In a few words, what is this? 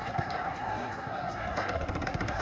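model jet turbine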